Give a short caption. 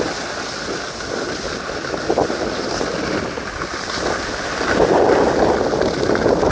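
Wind buffeting a phone's microphone while skiing downhill, mixed with the hiss of skis sliding on packed snow.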